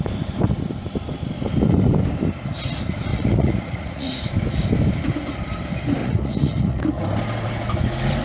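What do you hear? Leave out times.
Caterpillar 14.6-litre inline-six turbo diesel of a heavy dump truck running with a steady low rumble.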